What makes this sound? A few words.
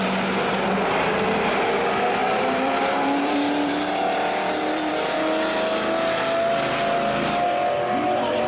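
race car engine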